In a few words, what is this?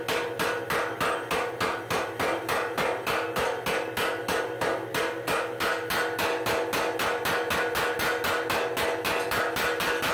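power hammer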